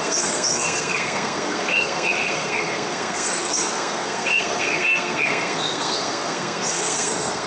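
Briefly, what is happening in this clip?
Small birds chirping.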